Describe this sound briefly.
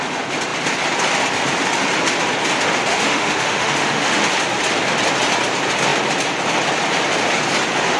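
Heavy rain on a corrugated metal roof overhead.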